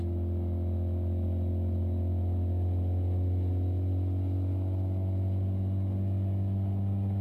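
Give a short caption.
Citroën 2CV race car's air-cooled flat-twin engine running hard at near-steady high revs, heard from inside the cabin.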